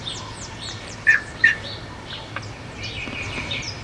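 Birds chirping: a run of short, high, downward chirps, with two louder calls a little over a second in.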